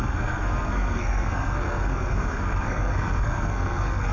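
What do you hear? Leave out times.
Steady road and engine noise inside a car's cabin, cruising at highway speed of about 57 mph.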